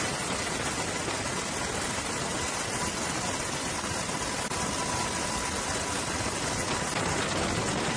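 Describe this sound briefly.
Steady engine drone under an even rushing noise, with a faint steady whine.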